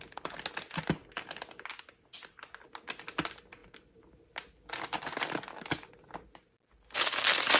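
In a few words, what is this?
plastic bag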